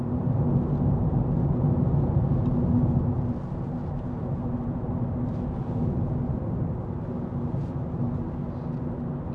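Interior noise of a 2021 Nissan Micra being driven: the steady hum of its 1.0-litre turbo three-cylinder engine over low tyre and road rumble, easing slightly about three seconds in.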